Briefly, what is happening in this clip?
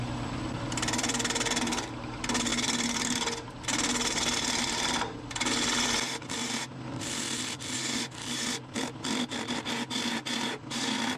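Wood lathe spinning at about 1,000 RPM, its motor humming steadily, while a gouge hollows a hard cherry bowl blank.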